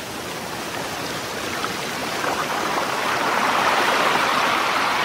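Recorded nature sound of rushing water, a steady hiss that swells about two and a half seconds in and eases off near the end.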